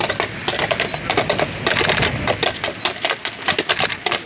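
Shod hooves of two draft horses walking on a paved towpath: an irregular clatter of hoof strikes, several a second.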